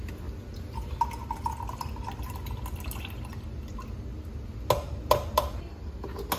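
A thin trickle of liquid dribbling from a small plastic squeeze bottle into a ceramic mug, followed by four sharp clicks and knocks a few seconds later.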